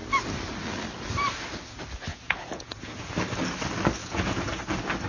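Pembroke corgi moving about under a fabric comforter: irregular rustling and scuffing of cloth, with two short high squeaks in the first second and a half.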